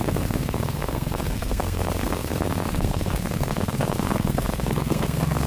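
Steady rain falling, with many sharp individual drop hits.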